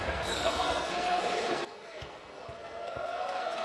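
Arena crowd noise with voices, then, after a sudden drop in level, a basketball bounced three times on a hardwood court, about two bounces a second, as a free-throw shooter readies his shot.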